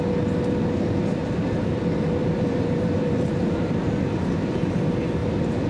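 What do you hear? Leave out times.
Steady cabin roar of an Airbus A320-216 in flight, the airflow and its CFM56 engines heard from a seat over the wing during the descent.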